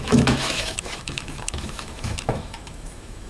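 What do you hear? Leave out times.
Handling noise from unboxing a PC power supply: its bundled cables and plastic connectors clicking and rustling against each other and the cardboard box, with a few knocks as the unit is moved.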